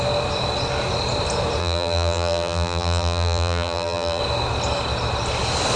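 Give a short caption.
Wind rumbling on a camcorder microphone, with a steady thin high tone and a few faint chirps above it.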